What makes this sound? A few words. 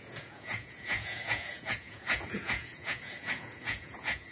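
mortar and pestle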